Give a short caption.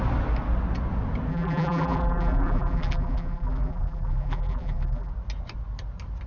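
Cars passing several times, each swelling and fading, over a low rumble, with scattered light metallic clicks and clinks from a hand tool working the rear brake caliper bolts.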